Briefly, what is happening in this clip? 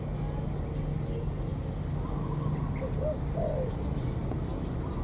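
Spotted dove cooing.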